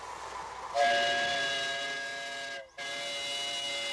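Live-steam miniature locomotive's whistle blowing a chord of several tones: a long blast of about two seconds starting a second in, a brief break, then a second blast, over hissing steam.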